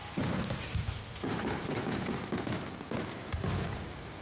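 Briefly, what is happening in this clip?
Aerial fireworks shells bursting.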